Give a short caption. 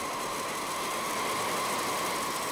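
Rocket engine noise from Falcon 9's nine Merlin 1D first-stage engines firing at liftoff.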